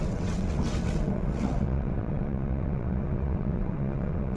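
Steady low rumble of gas burners running under two large stainless steel stockpots, with light handling noise on a pot lid in the first two seconds and a quick run of sharp clicks near the end.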